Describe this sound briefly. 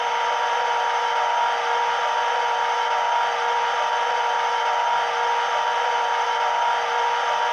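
Model A Class diesel locomotive's Loksound 5 sound decoder playing a steady engine sound through its tablet speaker: an even, whining hum with two steady tones and no bass.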